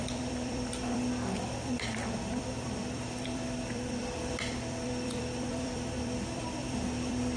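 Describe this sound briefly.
Steady machine hum with a few sharp clicks of metal chopsticks against a plate.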